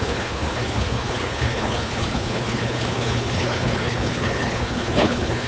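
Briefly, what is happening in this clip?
Steady mechanical hum and hiss of a fish shop's aquarium air pumps and filters, with a constant low hum underneath.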